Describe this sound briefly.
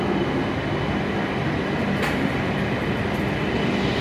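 E7-series Shinkansen train pulling out of the station and gathering speed, its cars running past close by with a continuous rolling rumble over a steady hum.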